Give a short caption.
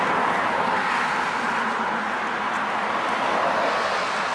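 City street traffic.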